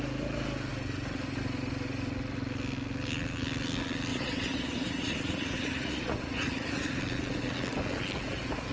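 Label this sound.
ATV engine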